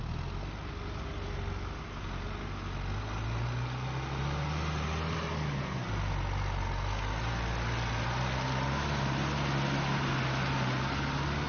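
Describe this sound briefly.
Diesel engines of forestry tractors working hard while skidding logs through deep mud, revving up and easing off.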